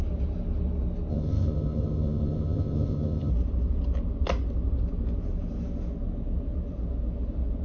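Steady low hum of the ferry's machinery inside a passenger cabin, with one sharp tap about halfway through as the stiff menu folder is handled on the wooden desk.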